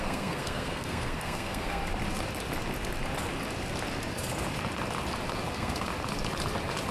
North Capitol Street, Washington, DC, USA - Union Station Gate A
Union Station Gate A
Thursday afternoon, the train was delayed.
People were surrounding by the gate
many traveller were passing by.
15 December